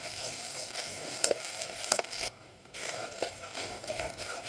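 A steel spoon stirring a wet rice-and-jaggery batter in a steel bowl: a continuous wet scraping with a couple of sharp clinks of spoon on bowl, pausing briefly about halfway before the stirring resumes.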